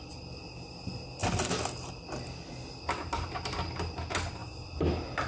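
Scattered clicks and clacks of brass cartridge cases being handled and a single-stage reloading press being worked by hand, with a sharper knock about five seconds in.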